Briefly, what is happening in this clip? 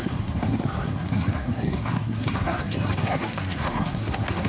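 Hoofbeats of a ridden grey horse on the sand footing of a dressage arena: a continuing run of short hoof strikes as the horse comes toward and past the microphone.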